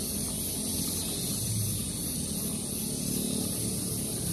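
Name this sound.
insects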